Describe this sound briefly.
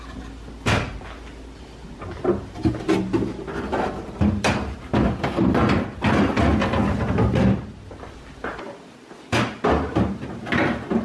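Clicks, knocks and light rattles of food containers being set onto refrigerator shelves and clear plastic crisper drawers being handled. They come in clusters, with the sharpest knocks standing out singly and short lulls in between.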